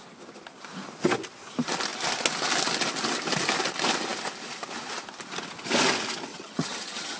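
Bubble wrap crinkling and rustling in the hands as a package is unwrapped, with a few sharp crackles along the way.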